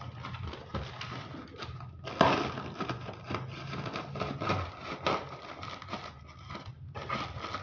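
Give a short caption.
Plastic mailer bag crinkling and crackling as it is handled and opened, in irregular bursts with sharper crackles now and then.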